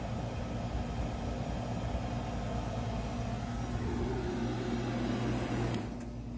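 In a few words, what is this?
vacuum pump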